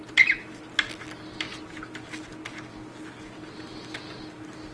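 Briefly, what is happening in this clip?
Scattered clicks and clinks of a chainsaw combination wrench working the handle screws out of a Stihl 500i chainsaw.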